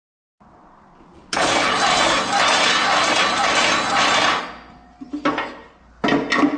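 Mud Mixer concrete mixer's electric motor and auger switched on with a newly fitted replacement switch: it starts suddenly, runs steadily for about three seconds, then winds down, followed by two short bursts of running.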